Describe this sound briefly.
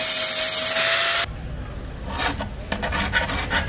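A rotary tool with a mounted grinding stone runs steadily against the wavy steel blade of a kris, its whine stepping to a new pitch a few times.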